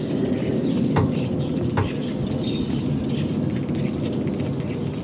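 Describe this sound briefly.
Outdoor ambience with a bird chirping.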